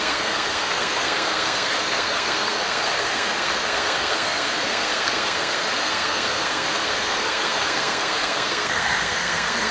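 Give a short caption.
Steady rushing of river water.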